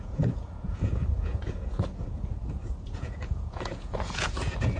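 A metal hive tool clicking and knocking on the wooden top of a beehive a few times. About four seconds in, this gives way to a rustling scrape as an insulation board is slid into place on the hive.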